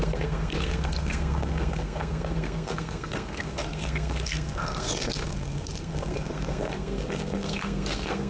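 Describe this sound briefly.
Close-miked eating sounds: chewing, lip smacks and small wet clicks of someone eating rice, fried fish and a corn fritter by hand.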